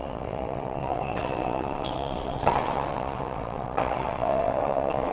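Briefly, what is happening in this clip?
Doubles play on an indoor court: shoes squeaking briefly on the floor again and again, with irregular sharp hits over a steady hall hum.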